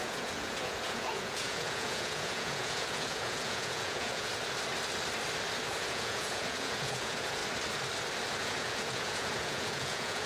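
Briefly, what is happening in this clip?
A steady, dense hiss with no rhythm or pitch.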